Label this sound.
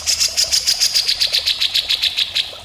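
bulbul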